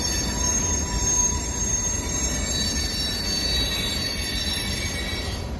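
Freight train cars rolling past, steel wheels squealing against the rails with several high steady tones over a low rumble. The squeal fades out about five and a half seconds in.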